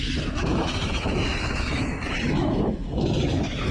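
Wind buffeting an action camera's microphone, mixed with tyre rumble and rattle from an electric mountain bike riding a dirt trail; the noise swells and eases every second or so.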